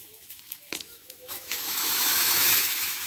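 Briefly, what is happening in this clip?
Rake scraping and rustling through a smouldering pile of dry branches and leaves, with scattered crackles.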